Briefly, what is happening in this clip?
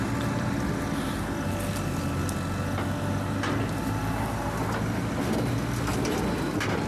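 Diesel engine of a JCB 3DX backhoe loader running steadily as the machine moves and digs, broken by several sharp knocks or clanks.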